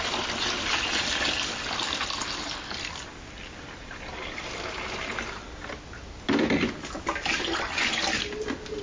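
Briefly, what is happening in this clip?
Colostrum being poured from a plastic jug through a funnel into plastic 2-litre milk bottles.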